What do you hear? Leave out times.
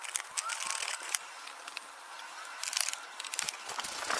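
Hand socket ratchet clicking in quick runs as 10 mm bolts on a plastic air intake box are undone, with light knocks and scrapes.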